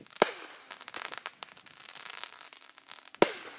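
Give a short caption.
'Son Of A Gun' consumer firework cake firing aerial shots.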